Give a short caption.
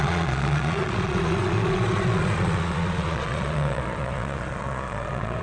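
A farm tractor's engine running as the tractor drives away.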